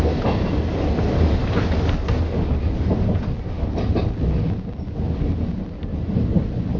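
Passenger train running on the rails, heard from inside the carriage: a steady low rumble with a few clicks as the wheels cross rail joints and points.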